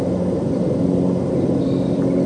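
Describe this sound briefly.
Steady low mechanical hum with a rumble, a running engine or motor, holding several steady low pitches.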